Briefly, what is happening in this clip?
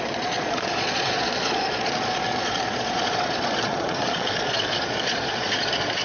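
Small electric garden-railway locomotive running along the track.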